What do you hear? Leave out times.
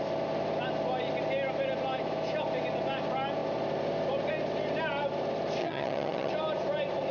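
Panhard AML 60 armoured car's air-cooled flat-four petrol engine running at a steady idle.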